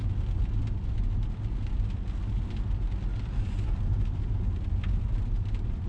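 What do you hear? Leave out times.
Road and engine noise heard inside the cabin of a 2002 Volvo V70 on the move.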